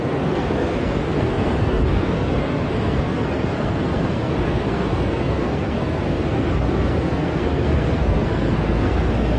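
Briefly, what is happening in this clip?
River water pouring over a low stepped weir: a steady, even rushing.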